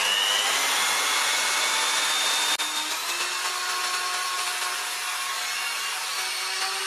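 Cordless drill running steadily with a 10 mm bit grinding into the base of a ceramic pot, the bit kept wet by a water-soaked sponge pressed against it.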